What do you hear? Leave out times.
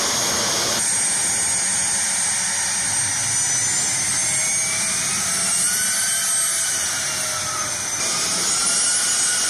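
The twin TF34 turbofan engines of an A-10 Thunderbolt II run on the ground: a loud, steady jet whine made of several high tones, a few of which rise and fall.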